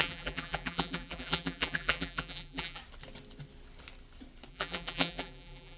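A tarot deck being shuffled by hand: a run of quick, light card clicks for about three seconds, then a quieter stretch and a few more clicks near the end.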